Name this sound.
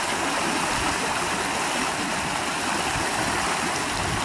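waterfall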